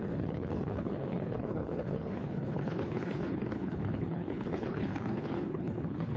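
Space shuttle launch roar from the solid rocket boosters and main engines burning during ascent: a steady, dense rumble with crackle, unbroken throughout.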